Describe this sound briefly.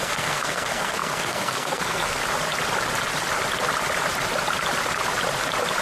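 Small stream babbling over rocks: a steady rush of flowing water, with many small splashes and trickles.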